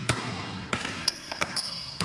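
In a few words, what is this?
basketball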